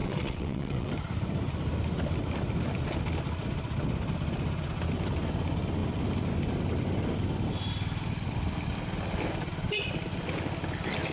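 Motorcycle engine running steadily while riding over a rough, stony dirt track, with a short higher-pitched sound about nine and a half seconds in.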